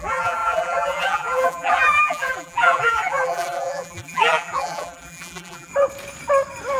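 A pack of beagles baying while running a rabbit, several hounds giving tongue at once in overlapping cries that come in bursts with brief lulls.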